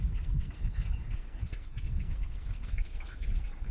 梅花湖, Dongshan Township - Birds and Duck
Tourist, Tourist Scenic Area, At the lake, Birdsong, Duck calls, White egrets
Sony PCM D50+ Soundman OKM II
27 July 2014, 11:55